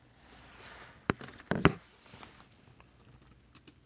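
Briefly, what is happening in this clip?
Laptop keyboard being typed on.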